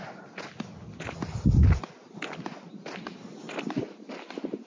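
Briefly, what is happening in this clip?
Footsteps of flip-flops on asphalt at a walking pace, with the light slap and scuff of the rubber soles.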